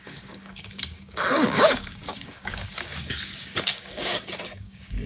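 Zipper on a small fabric cosmetic pouch being pulled, with soft rustling and clicking as the pouch and its contents are handled.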